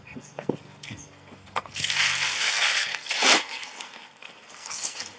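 A cardboard box being unpacked by hand: flaps knocking and crinkly brown kraft packing paper rustled and pulled out, with a long loud crumple from about one and a half to three and a half seconds in and another shorter one near the end.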